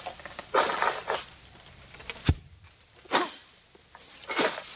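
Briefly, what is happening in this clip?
Repeated rasping strokes of a long-pole oil palm harvesting sickle (egrek) pulled against a fruit bunch's short stalk in the palm crown, each pull a short noisy swish.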